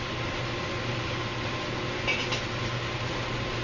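Interior sound of a JR Kyushu 813 series electric multiple unit: a steady low hum and rumble with a faint steady high tone. A couple of brief sharp clicks come about two seconds in.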